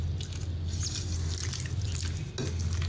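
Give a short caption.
Wet squelching and smacking of a bare hand kneading raw chicken pieces in a thick, creamy spice marinade on a plate, in many short irregular squishes. A steady low hum runs underneath.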